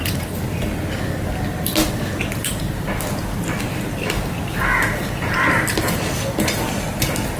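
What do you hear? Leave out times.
Fingers kneading cooked rice into a wet curry on a stainless steel plate: wet squishing with scattered sharp clicks of fingertips against the metal.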